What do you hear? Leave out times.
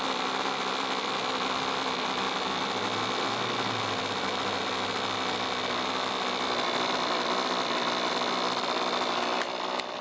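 Small model-airplane engine running steadily at a constant speed.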